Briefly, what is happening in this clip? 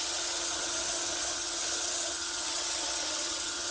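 Small motor of a cordless airbrush running steadily with a hiss of air, blowing puddles of acrylic paint outward into flower shapes.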